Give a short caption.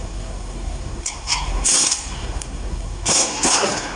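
Pneumatic impact wrench firing in several short bursts on the bolts of a rear brake disc and hub, loosening them, with light clinks of metal tools in between.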